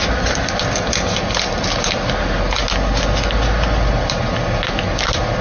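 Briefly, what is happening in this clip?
Small clear plastic packet of crimp tubes being opened and handled, giving irregular light clicks and crinkles.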